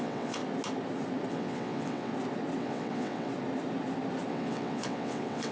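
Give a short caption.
Steady room noise: a low, constant hum under an even hiss.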